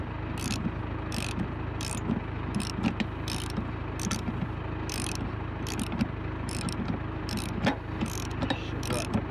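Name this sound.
engine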